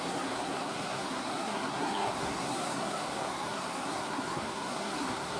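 Steady rushing noise of breaking surf and wind, mixed with the engine of an outrigger fishing boat running hard through the breakers.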